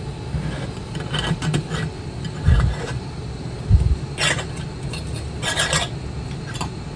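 Brass oil-lamp burner being unscrewed from a wide-mouth Mason jar: short rasping scrapes of the metal collar turning on the glass threads, the two longest past the middle, with a couple of dull handling bumps.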